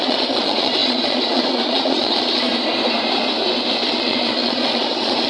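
Bangladesh Railway intercity passenger coaches rolling past at close range: the loud, steady noise of their wheels running on the rails.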